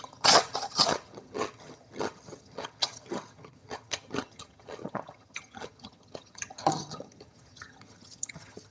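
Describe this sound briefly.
Close-up chewing of curried rice and mutton eaten by hand, full of wet mouth clicks and smacks.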